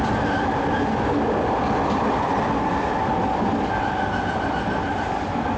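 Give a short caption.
Running sound of a JR 209 series 3100 subseries electric train with a GTO-VVVF inverter and MT73 traction motors, heard from inside the car: a steady rumble of wheels on rail with humming motor tones that slowly fall in pitch as the train slows.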